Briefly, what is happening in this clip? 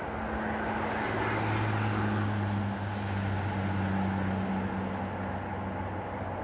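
A motor vehicle on the road.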